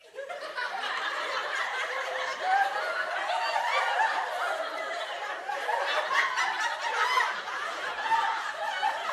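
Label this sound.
crowd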